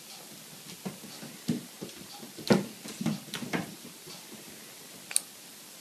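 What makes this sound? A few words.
cat paws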